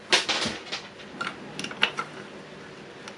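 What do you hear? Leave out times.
Irregular plastic clicks and clacks from a small toy gacha (capsule-vending) machine opened up, as its knob is turned and the mechanism handled, with a small ball knocking through it.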